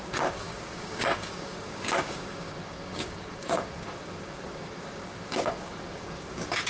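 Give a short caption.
A kitchen knife coming down on a cutting board while cutting cucumbers: about a dozen sharp chops at uneven intervals, a few in quick pairs.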